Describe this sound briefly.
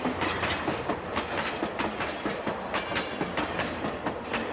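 Passenger train running fast on the rails, heard from a coach.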